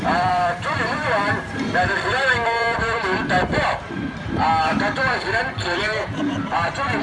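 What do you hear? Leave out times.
Men's voices talking and calling out loudly close to the microphone, over a steady low background rumble.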